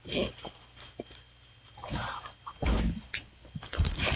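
A person chewing food close to the microphone, with scattered soft mouth and handling noises. A sharp bump near the end as the camera is jostled.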